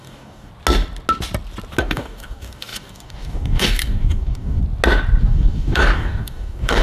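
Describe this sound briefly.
A TOPS CUMA Kage short sword is batoned through firewood with a wooden stick to split it.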